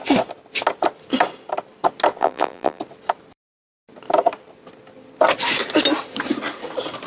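Plastic clicks and knocks as a stuck hose is pried and twisted off the charcoal canister with a forked trim-removal tool, followed about two thirds of the way through by a longer scraping rub of plastic as the hose is worked loose.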